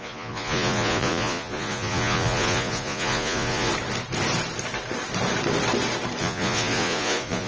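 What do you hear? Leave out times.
Plastic parcel wrapping and packing tape rustling and crinkling as they are pulled off a cardboard box by hand, in irregular crackles with a couple of short pauses.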